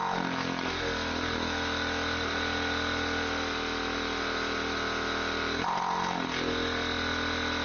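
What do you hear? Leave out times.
Rebuilt Hitachi air suspension compressor, an electric motor driving a piston pump, fitted with a new piston and barrel, running on test off a battery.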